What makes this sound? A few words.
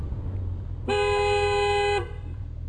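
vehicle horn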